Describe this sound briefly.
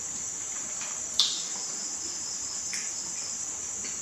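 Steady high chirring of crickets throughout.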